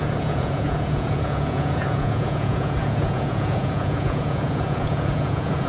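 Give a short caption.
A steady low mechanical hum, like an engine running, that holds unchanged throughout, with voices faintly in the background.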